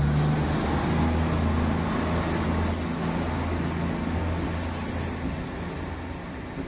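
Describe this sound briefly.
Former JR Central KiHa 85 diesel railcar train pulling out of the station.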